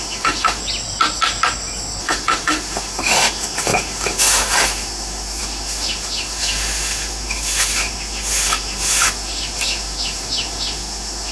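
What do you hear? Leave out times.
Sharp knocks of bricks and stones being set and tapped, in quick clusters of two to four, over a steady high drone of insects.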